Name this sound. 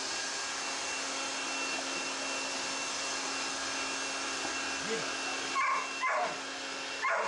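dog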